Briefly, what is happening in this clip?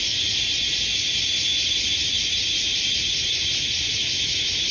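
Steady, high-pitched chorus of forest insects.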